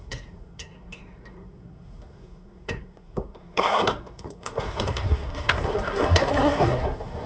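Flexible faucet hoses rubbing and scraping as they are fed down through the mounting hole of a stainless steel sink, with scattered light clicks and knocks as the faucet is handled. The loudest rubbing comes about three and a half seconds in, followed by more irregular rustling.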